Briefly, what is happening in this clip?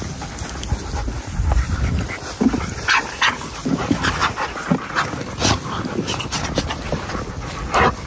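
German Shepherd dogs panting close by while out walking.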